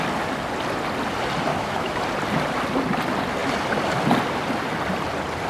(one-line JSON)
{"title": "Rue Devant les Grands Moulins, Malmedy, Belgique - Warche river", "date": "2022-01-03 19:30:00", "description": "And a few cars on the wet road nearby.\nTech Note : Sony PCM-D100 internal microphones, wide position.", "latitude": "50.43", "longitude": "6.03", "altitude": "337", "timezone": "Europe/Brussels"}